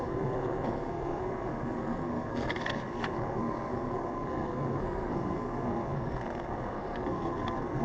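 Steady road and engine noise of a car cruising on a highway, heard from inside the cabin, with a few faint clicks about three seconds in.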